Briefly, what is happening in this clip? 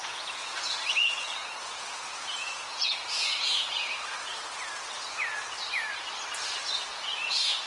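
Birds chirping and calling: many short chirps and quick falling whistles over a steady hiss.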